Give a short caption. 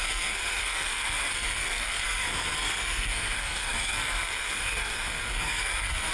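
Whitewater rapid rushing and splashing around a canoe, a steady roar with low rumble on the microphone.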